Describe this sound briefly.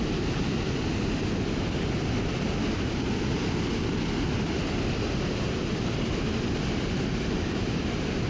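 Whitewater river rapids rushing close by: a loud, deep, steady rush of churning water that does not let up.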